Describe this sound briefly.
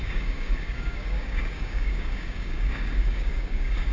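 Steady low rumble and wind noise on a head-mounted camera's microphone as a bicycle rolls over cobblestones.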